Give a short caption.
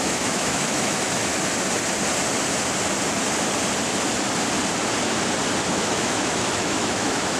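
Waterfall pouring steadily: a loud, even rush of falling water that does not change.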